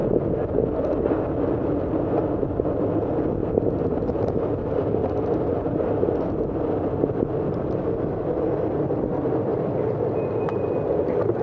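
Steady wind and road noise on the microphone of a bicycle-mounted camera while riding down a city street, with faint scattered ticks. Near the end there is a short high beep.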